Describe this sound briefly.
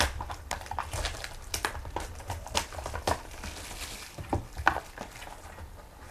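A sealed trading-card box being unwrapped by hand: plastic shrink-wrap crinkling, with the cardboard box and foil packs rustling and tapping in irregular short bursts.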